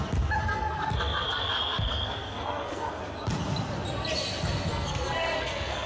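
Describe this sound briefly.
Volleyball rally in a reverberant gymnasium: a handful of sharp smacks as the ball is struck and hits the court.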